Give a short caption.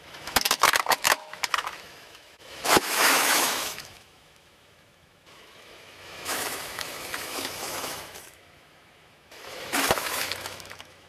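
A car tyre crushing a run of objects one after another: plastic toys, plastic soda bottles and dry pasta nests cracking, crunching and breaking.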